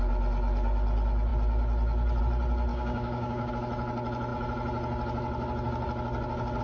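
A loud, steady droning hum with many overtones; its deepest bass drops away about two and a half seconds in. It cuts off suddenly near the end, and a man's laughter follows.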